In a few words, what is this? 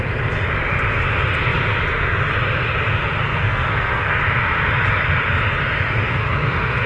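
jet engine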